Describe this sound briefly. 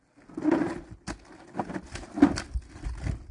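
Dry leaves rustling and crunching underfoot and in hand, and a plastic sack crinkling as things are gathered from the ground into it, in irregular bursts.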